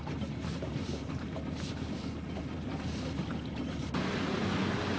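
A fishing boat's motor running steadily under way, with wind and water noise. About four seconds in, the sound suddenly gets louder.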